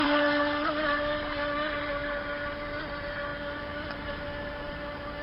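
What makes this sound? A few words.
RC boat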